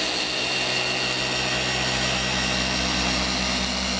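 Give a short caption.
Rupes LHR21 long-throw random-orbital polisher running at a steady speed with an orange foam cutting pad on car paint: an even whir with a thin high whine over it.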